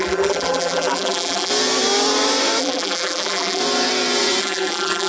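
A pack of lightning sprint cars with engines revving up together. The loudness jumps suddenly as several engine notes climb in pitch over about a second, then stay at high revs as the cars race around the dirt oval. This is typical of the cars pulling away from a rolling start.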